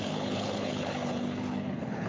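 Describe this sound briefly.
Side-by-side UTV engine running at high revs as it ploughs through a mud bog.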